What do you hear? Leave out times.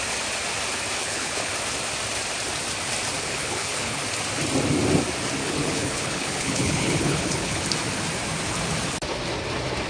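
Heavy rain pouring down steadily.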